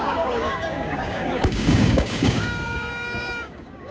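Firecrackers going off in a burning Ravana effigy: two loud, sharp bangs about half a second apart near the middle, then a smaller pop, over crowd voices.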